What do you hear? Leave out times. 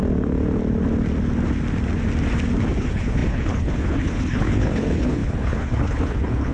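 Suzuki DR-Z400 single-cylinder four-stroke dirt bike engine running under load.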